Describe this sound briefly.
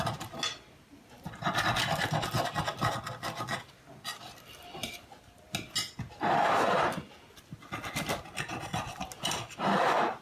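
Knife sawing through the crisp, baked malsouka (brik pastry) crust of a tajine: runs of dry crunching and rasping strokes with short pauses, a few strokes longer and louder than the rest. The crunch shows the pastry top is baked crisp.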